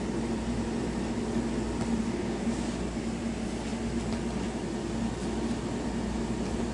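Steady mechanical hum in a small room, with a low drone underneath, unchanging throughout.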